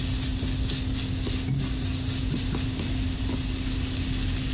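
Ground pork filling with diced vegetables sizzling steadily in a frying pan over high heat while a silicone spatula stirs it, with a few light scrapes and knocks against the pan in the first few seconds, one louder than the rest.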